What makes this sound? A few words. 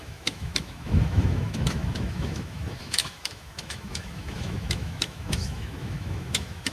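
footsteps on ice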